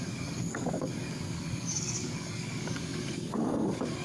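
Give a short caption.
Outdoor ambience.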